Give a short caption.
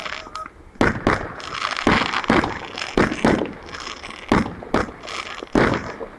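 Aerial fireworks shells bursting.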